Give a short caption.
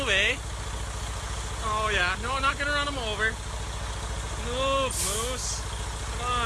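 Truck engine idling, a steady low drone that does not change.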